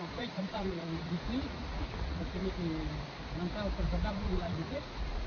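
People talking, unclear, over a loud, steady rushing noise, with low rumbling coming and going from about a second in.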